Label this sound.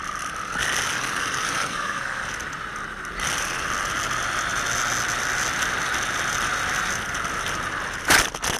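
RC truck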